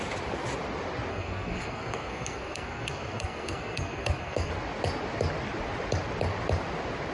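A series of sharp knocks of hard objects struck together, about three a second, louder in the second half, over the steady rush of a creek.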